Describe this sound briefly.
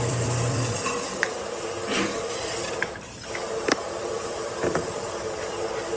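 Light clinks and taps as snack packets and a small plastic jelly cup are set into a ceramic dish.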